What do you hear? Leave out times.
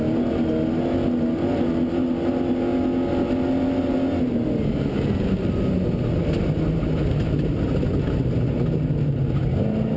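Off-road vehicle's engine driving across open sand, heard from on board.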